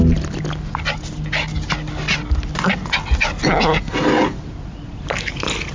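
Dog-like panting in quick, irregular breathy huffs, followed near the end by a couple of light clicks of a plate set down on a table.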